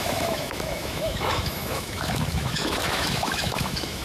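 Golden retriever wading in shallow river water: faint, scattered splashing and sloshing, busier in the second half, over a steady low rumble.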